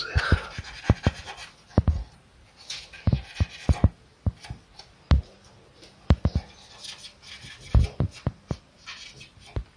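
Cotton swab rubbing and scraping over the inside of a cassette deck's chassis to wipe off dust, with scattered light taps and knocks from hands handling the deck.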